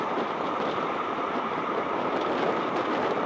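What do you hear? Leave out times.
Steam-hauled heritage train running along the line, heard from an open carriage window: a steady rumble of the carriage on the rails mixed with air rushing past, growing gradually louder.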